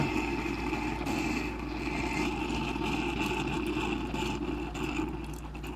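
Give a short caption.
Cuisinart SS-15 single-serve brewer brewing into a mug: its pump runs steadily as hot coffee pours into the cup.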